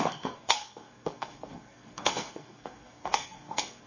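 Irregular sharp knocks and clicks, about one or two a second, from someone walking through a room with a handheld camera: footfalls and handling noise.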